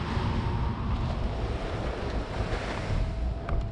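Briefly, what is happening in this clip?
Wind buffeting the microphone of a fat-tire electric bike riding along a sandy beach, with a steady whine from the bike's electric motor.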